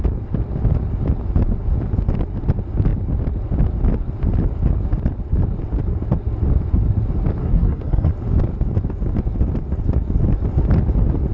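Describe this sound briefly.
Wind buffeting a GoPro's microphone at cycling speed: a loud, steady, low rumble.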